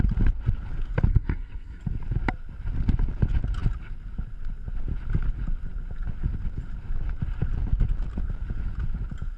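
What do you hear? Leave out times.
Mountain bike ridden fast down a dirt trail: a steady low rumble of tyres and wind on the microphone, broken by frequent rattles and knocks from the bike over bumps and roots.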